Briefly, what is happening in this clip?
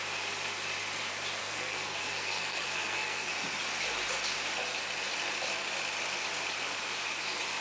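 Steady electrical hum and water noise from aquarium equipment running, with a few faint taps.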